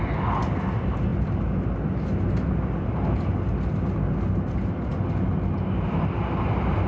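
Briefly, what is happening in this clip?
Cabin noise inside a Taiwan High Speed Rail 700T trainset running between stations: a steady rumble and rush of wheels and air.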